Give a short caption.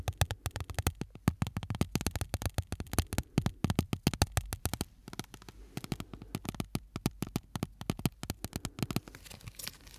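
Shards of broken glass handled and rubbed together close to the microphones: a dense run of small clicks, ticks and crackles of glass on glass.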